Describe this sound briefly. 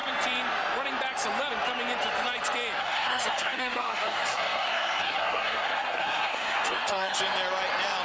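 Large stadium crowd noise.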